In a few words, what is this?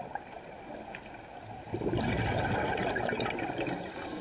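scuba bubbles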